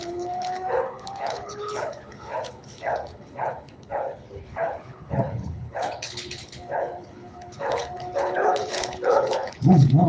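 Dogs barking in a shelter kennel in a quick, even series of about three barks a second, with thin whining tones underneath and a few louder, deeper barks about halfway and near the end.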